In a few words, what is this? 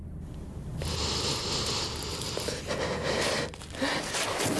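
breathing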